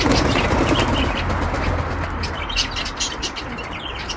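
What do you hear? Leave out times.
Old Dutch Capuchine pigeons flapping and fluttering their wings as they move about a wire-mesh aviary, with many short sharp clicks and taps throughout.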